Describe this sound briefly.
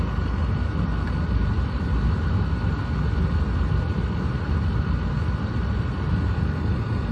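Ferroli Silent K gasoil burner running steadily: a constant low rumble with a faint steady high tone on top, and no explosions. With the air leak at the fuel filter bowl sealed, the fuel now lights cleanly.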